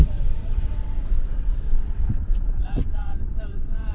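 Car engine idling, heard from inside the cabin as a steady low rumble.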